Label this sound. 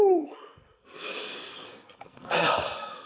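breathing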